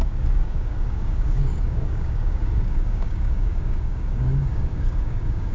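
Steady low rumble of a vehicle's engine and tyres while driving.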